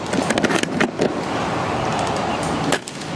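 A series of sharp clicks and cracks at irregular intervals, the loudest right at the start and another about two and a half seconds in, over a faint background hiss.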